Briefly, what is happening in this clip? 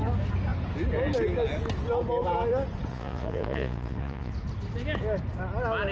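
Tennis rally: a ball struck by rackets, a few sharp pops spread through the rally, with people's voices talking over it and a steady low rumble underneath.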